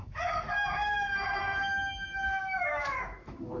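A rooster crowing once: one long call of about three seconds that holds its pitch and then falls away at the end.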